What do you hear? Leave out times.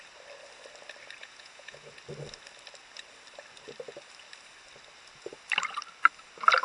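Water sloshing and gurgling around a handheld waterproof camera, muffled underwater and mostly faint.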